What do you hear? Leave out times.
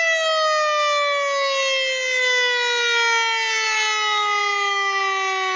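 Civil defense siren wailing.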